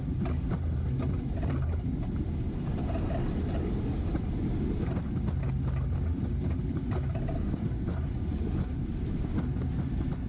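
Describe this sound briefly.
Graham-Paige 612 vintage car's six-cylinder engine running as the car drives along a gravel road, with a steady heavy rumble of engine and road noise.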